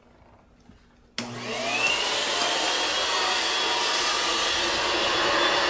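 Atrix Omega HEPA pest vacuum switched on about one and a half seconds in, its motor whine rising quickly as it spins up, then running steadily.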